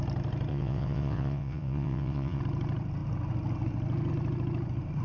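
Harley-Davidson V-twin motorcycle engine running under way, heard from the rider's own bike: a steady low pulsing note over a haze of wind noise, dipping briefly about one and a half seconds in and again near the end.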